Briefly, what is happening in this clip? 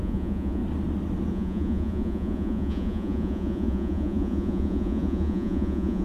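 Steady low rumble of the cargo ship M/S Westborg's engine as she manoeuvres in to berth.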